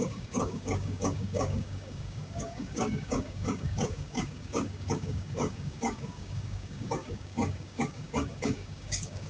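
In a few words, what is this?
scissors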